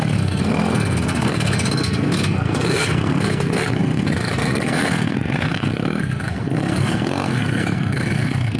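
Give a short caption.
Several dirt bike engines idling and revving together at a start line, with people talking over them.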